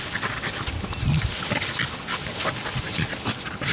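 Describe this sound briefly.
Two small dogs play-wrestling in grass, heard faintly.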